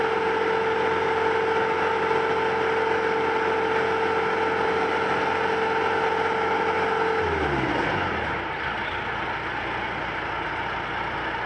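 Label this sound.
boat engine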